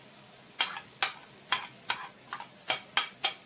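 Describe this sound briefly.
Chicken and onions frying in ghee and oil with a faint steady sizzle, while a spoon scrapes and taps diced peppers off a cutting board into the pan.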